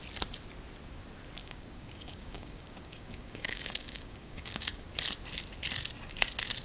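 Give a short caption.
A kitten biting and chewing a whole capelin held out by hand.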